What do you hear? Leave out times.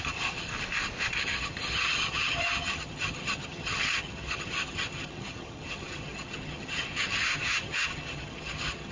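Irregular scraping and rustling rubs right against a body-worn GoPro camera as its wearer moves about, in quick uneven clusters of short rasps.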